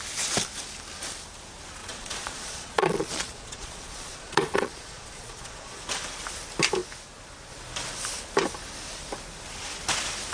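Climbing beans being picked by hand: the leaves rustle at first, then about five short sharp clicks come a second or two apart as pods are pulled from the plant and gathered into a plastic bowl.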